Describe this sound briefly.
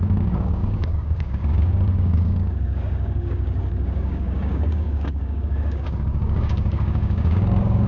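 ATV engine running at low, steady revs as the quad crawls a rough trail, its pitch shifting a little with the throttle, with scattered knocks and rattles as the wheels and rack go over roots and rocks.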